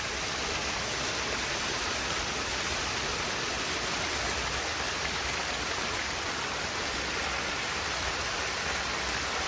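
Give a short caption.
Steady rush of flowing stream water over rocks, slowly growing louder.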